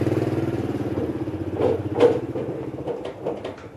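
A small engine running with a rapid, even pulse, fading away over the last couple of seconds. A few sharp knocks fall around the middle.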